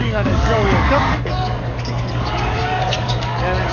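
Broadcast sound of a professional basketball game at low level: a basketball bouncing on the hardwood court, with faint commentary and arena noise underneath.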